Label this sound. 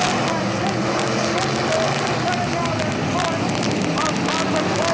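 race car engine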